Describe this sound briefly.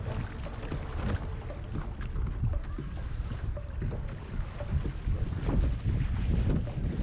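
Wind buffeting the microphone over a steady rush of water along a paddled outrigger canoe's hull in choppy sea, with occasional sharper splashes.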